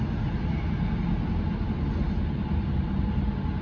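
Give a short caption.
Steady low background rumble.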